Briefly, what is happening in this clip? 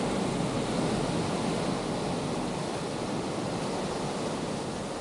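Ocean surf breaking on a rocky shoreline: a steady wash of noise that swells and eases slowly.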